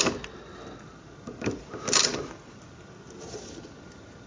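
Socket ratchet clicking in two short bursts about two seconds apart, with fainter clicks between, as the bolt holding the exhaust silencer to its frame bracket is tightened.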